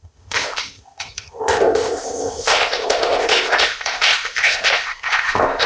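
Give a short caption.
Hands handling a new smartphone fresh out of its box.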